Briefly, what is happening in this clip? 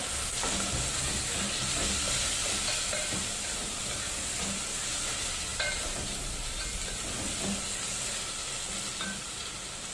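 Chopped tomatoes sizzling in hot oil with frying onions while a wooden spatula stirs them around the pot. There is a steady hiss.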